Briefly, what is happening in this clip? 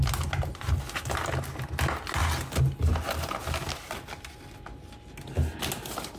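Plastic retail packaging being cut and pulled open with a small utility knife: crinkling and tearing of the plastic bag, with scattered sharp clicks.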